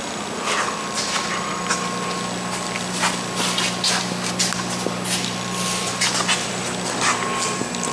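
A steady low hum, stronger from about two seconds in, with irregular short scuffs and clicks of footsteps and handling on a concrete shop floor.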